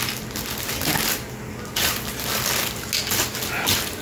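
A clear plastic bag of small parts crinkling and rustling as it is handled, with a few sharper clicks near the end.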